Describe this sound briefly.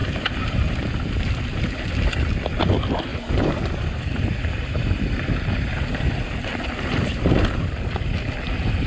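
Wind buffeting the microphone of a camera on a moving mountain bike, a steady low rumble with scattered knocks and rattles from riding over rough ground.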